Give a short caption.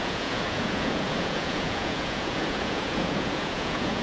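Aw-asen Falls, a 120-metre waterfall, pouring: a loud, steady rush of falling water.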